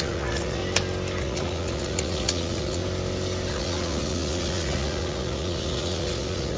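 A steady motor drone with a constant hum. In the first second or so come a few sharp clicks from a kitten's teeth crunching into a raw fish.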